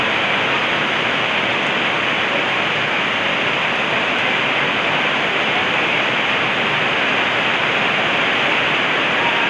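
Heavy typhoon rain in a steady, unbroken downpour.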